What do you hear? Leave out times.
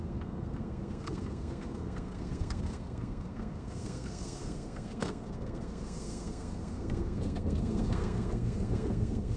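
A car's engine and tyre rumble heard from inside the cabin as it drives along.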